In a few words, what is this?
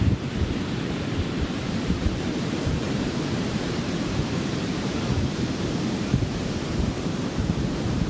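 ocean waves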